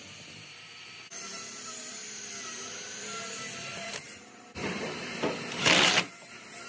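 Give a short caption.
Cordless drill driving a long extension bit into the barrel end of a wooden bat to hollow it for loading.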